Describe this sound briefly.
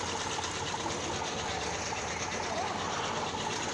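A motor-driven machine running steadily, with a fast, even chatter.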